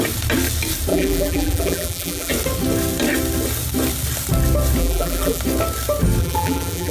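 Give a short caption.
Sliced onions, green chillies, garlic and curry leaves sizzling in hot coconut oil in a clay pot, stirred with a wooden spoon. The spoon knocks and scrapes against the pot now and then.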